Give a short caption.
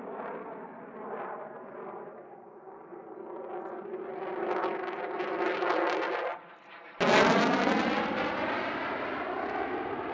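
Fighter jet engine roaring as the plane flies past overhead, its rushing noise sweeping up and down in pitch.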